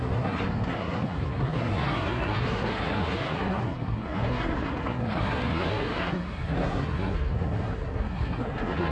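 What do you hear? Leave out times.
Wind rushing over a helmet-mounted camera's microphone on a fast mountain bike descent, mixed with the rumble of knobby tyres over loose dirt and gravel.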